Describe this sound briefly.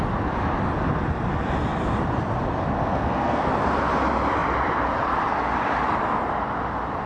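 Steady road traffic as lorries and cars pass one after another, their tyre and engine noise swelling and fading with each vehicle.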